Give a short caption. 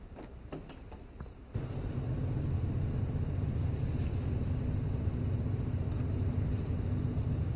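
Soft crinkling and handling of a clear plastic bag wrapped over the camera.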